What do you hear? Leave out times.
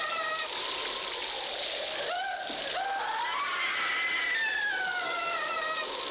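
A steady rain-like hiss with high tones gliding up and down over it in repeated arcs.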